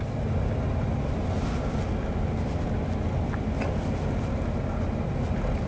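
Steady road noise inside a moving car's cabin: tyres and engine running at a slow cruise, with a couple of faint clicks near the middle.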